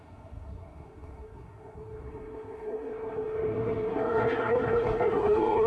West Kingsdown, UK - World Superbikes 2002 ... Sidecar Qual ...
World Superbikes ... Sidecar Qual ... one point stereo to minidisk ... date correct ... time possibly not ...